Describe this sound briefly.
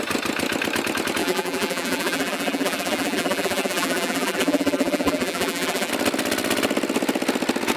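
Small single-cylinder diesel pumpset engine running with a rapid, even knocking beat, just started after its injector nozzle was set and the fuel line bled of air.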